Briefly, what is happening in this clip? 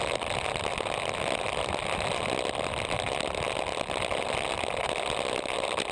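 Steady rush of wind on the camera mic and roar of urethane wheels rolling on asphalt as a downhill gravity board descends at speed, near 50 mph.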